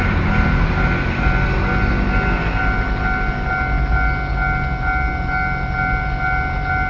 Xuejin Rd., Wujie Township - At railroad crossing
In front of the railroad crossing, Traffic Sound
Sony PCM D50+ Soundman OKM II